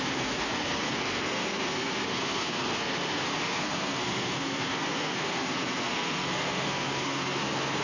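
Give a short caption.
PP plastic-film crushing and washing line running: a loud, steady mix of machine noise and rushing wash water, with a low motor hum underneath.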